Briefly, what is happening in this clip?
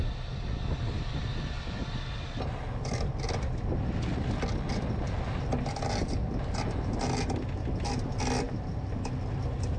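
Small fishing boat's engine and pot hauler running steadily.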